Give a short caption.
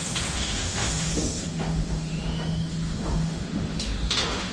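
Aerosol spray paint cans hissing as paint goes onto the wall.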